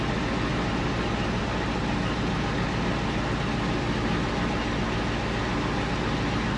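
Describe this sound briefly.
International 4600 dump truck's 7.3 IDI non-turbo diesel engine running steadily at an even pitch and loudness.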